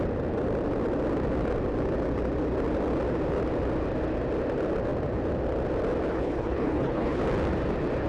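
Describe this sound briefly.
Yamaha XT600 single-cylinder four-stroke engine pulling away and accelerating through the gears.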